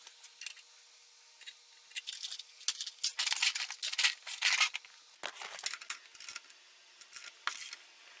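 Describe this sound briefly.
Irregular metallic clinks, taps and rattles of hand tools and engine parts being handled on a disassembled motorcycle engine's crankcase.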